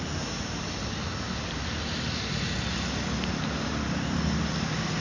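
Steady low background rumble, with a faint hum held through it.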